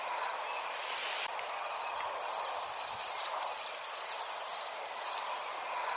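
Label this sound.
cricket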